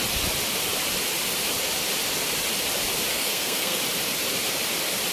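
Heavy rain pouring down in strong wind: a loud, steady rushing hiss of a tropical downpour.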